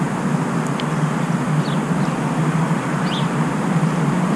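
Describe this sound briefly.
Outdoor background: a steady low hum with a few faint, short bird chirps scattered through it.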